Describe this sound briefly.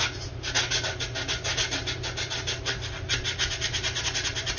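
Wet sandpaper rubbed in quick, short back-and-forth strokes over the plastic body of a 1/25-scale model car, sanding down a sink mark.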